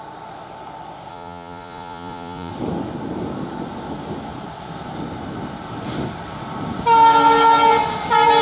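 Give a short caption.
Twin WDG-4 diesel-electric locomotives with EMD two-stroke engines approaching and passing at the head of a loaded coal freight, their rumble growing louder as they near.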